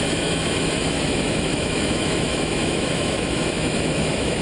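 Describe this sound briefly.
Sport motorcycle's engine running at a steady cruise under heavy wind rush on the bike-mounted camera's microphone.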